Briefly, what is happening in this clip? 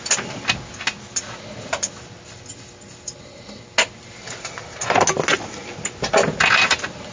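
Small metal parts and a hand tool clicking and clinking against a Holzfforma G372XP chainsaw's top end during bench assembly: irregular clusters of sharp clicks and short rattles.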